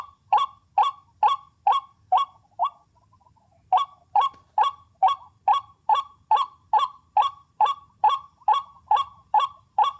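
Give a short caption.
White-breasted waterhen call.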